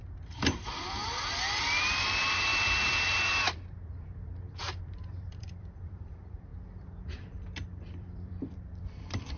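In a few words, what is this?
power drill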